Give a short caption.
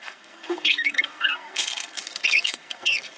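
Colored pencil drawing on paper on a wooden table.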